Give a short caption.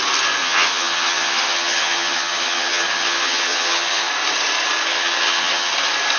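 Kitfort KT-533 robot vacuum running.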